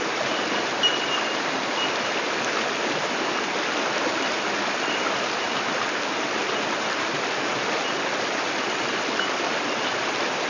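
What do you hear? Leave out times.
Fast-flowing bush creek rushing over rocks in small rapids, a steady rush of water.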